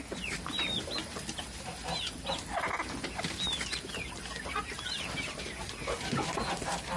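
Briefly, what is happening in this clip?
A nutria biting and crunching an apple held out by hand.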